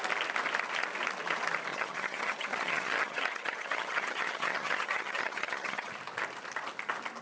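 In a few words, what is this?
audience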